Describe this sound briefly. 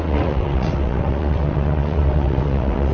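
Steady low rumble and hum of a busy underground subway platform, with a few faint clicks and taps scattered through it.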